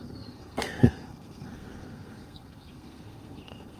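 A man's single short cough about half a second in, over a steady low outdoor background with faint bird chirps.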